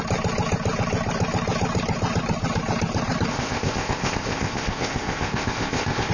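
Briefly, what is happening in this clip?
Old Petter stationary diesel engine running steadily with a rapid, even beat, under load driving a chaff cutter by a flat belt.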